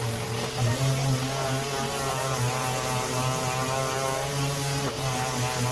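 Random orbital sander with a dust-extraction hose running against a car bumper, sanding the panel for repainting. A steady machine hum whose pitch wavers slightly as the pad is pressed and moved over the surface.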